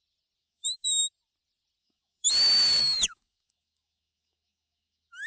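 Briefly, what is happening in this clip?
Silence for most of the time.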